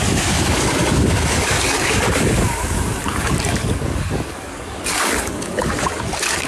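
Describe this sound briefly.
Shallow surf washing in over wet sand at the water's edge, with wind rumbling on the microphone.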